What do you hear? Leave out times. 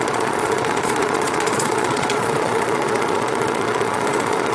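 Home-movie film projector running.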